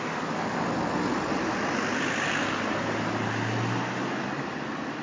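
A road vehicle passing along the street: engine and tyre noise swell to a peak around the middle, with a low engine hum just after, then fade away.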